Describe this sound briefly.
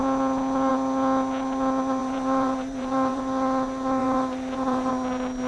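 Electric motor and propeller of a radio-controlled model plane, heard from a camera on board.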